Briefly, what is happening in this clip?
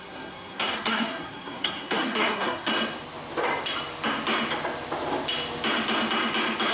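Hand hammer striking the cut end of a thin-wall steel pipe, knocking off plasma-cutter dross. The quick metallic strikes come in runs with short pauses, and the pipe rings with each strike.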